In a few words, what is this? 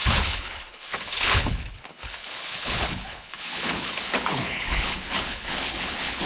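straw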